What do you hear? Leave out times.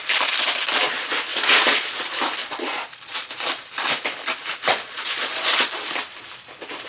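Plastic packing wrap crinkling and rustling in irregular spells as it is cut open with a knife and pulled off a packed item.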